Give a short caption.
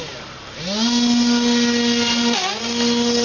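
Radio-controlled model boat's small motor whining as the boat speeds across flood water.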